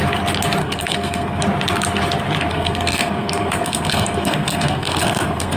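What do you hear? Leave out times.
Foil condom wrappers crinkling and crackling as fingers handle and squeeze them, a run of small irregular clicks.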